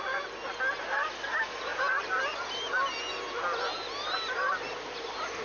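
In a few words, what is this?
geese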